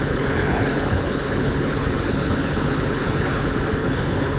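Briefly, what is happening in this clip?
Tow truck's engine idling steadily, with a few brief light clicks from the hooks being attached.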